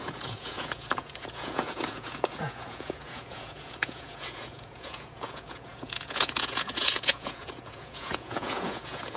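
A nylon fabric coilover cover rustling and crinkling as hands pull and smooth it down over a car's coilover, with scattered small scratches and clicks.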